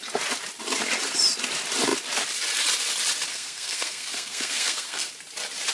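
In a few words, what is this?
packaging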